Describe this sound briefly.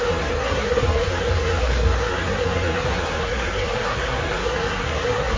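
A faint, steady single-pitched hum, held without change, over a low background rumble.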